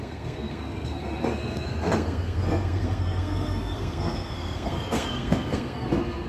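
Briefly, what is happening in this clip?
Indian Railways WDP-4-series diesel locomotive running slowly past.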